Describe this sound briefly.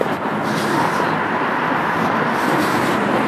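Steady city street ambience: a continuous, even hum of traffic on the road beside the pavement.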